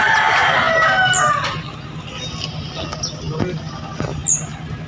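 A rooster crowing, the crow fading out about two seconds in. After it come a few short, high bird chirps and light clicks.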